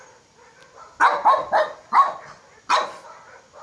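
A dog barking: about five short barks in quick succession, starting about a second in.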